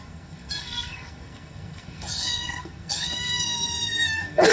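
Kitten meowing about four times, the calls growing louder and longer; the last is about a second long. A sudden loud noise cuts in near the end.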